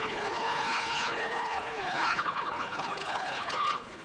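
Several men yelling in long drawn-out shouts, with farmyard birds squawking among them.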